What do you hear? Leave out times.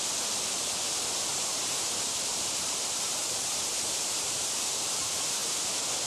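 A loud, steady hiss, even and unbroken throughout, strongest in the upper range.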